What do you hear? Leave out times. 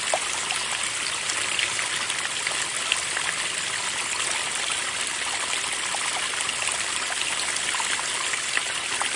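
Water running steadily over a waterfall: an even rushing with many small splashes.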